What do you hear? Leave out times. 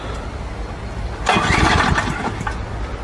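Small engine of a walk-behind cultivator being pull-started.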